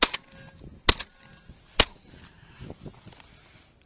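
Three shotgun shots fired at a flock of ducks in flight, a little under a second apart, each a sharp crack with a short tail.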